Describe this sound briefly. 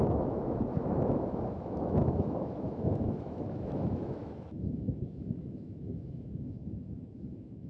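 Rolling thunder over rain.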